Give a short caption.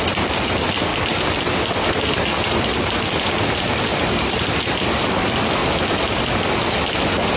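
Steady rain falling, with many single drops ticking sharply on a surface.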